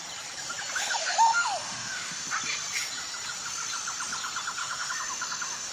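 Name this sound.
birds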